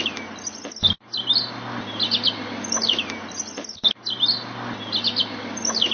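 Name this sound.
duck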